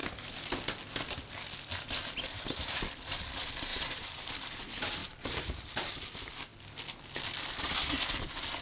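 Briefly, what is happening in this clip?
Fabric cat play tunnel rustling and crinkling in irregular bursts as a miniature dachshund bites and tugs at it and it is shaken about.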